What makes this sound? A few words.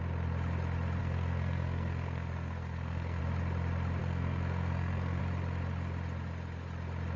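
truck engine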